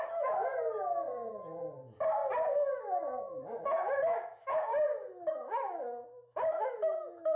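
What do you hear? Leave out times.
Two American Eskimo dogs howling together, set off by a recording of their own howling.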